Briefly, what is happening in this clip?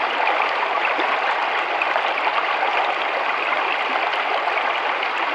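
Shallow stream running fast over rocks: a steady rush of water with scattered small splashes.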